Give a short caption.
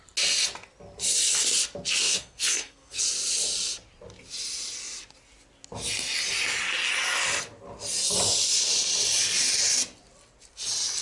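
Polyurethane mounting foam hissing out of a foam gun: a run of short squirts.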